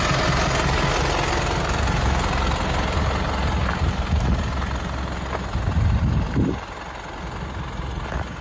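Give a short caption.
Hino S05C four-cylinder diesel engine of a 2002 Hino Dutro truck idling steadily.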